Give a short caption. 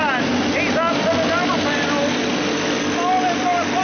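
Several box-stock racing kart engines running in a race, their pitches rising and falling over one another as the karts accelerate and back off around the track.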